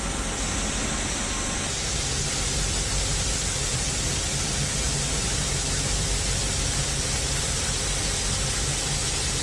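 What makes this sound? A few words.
farm machinery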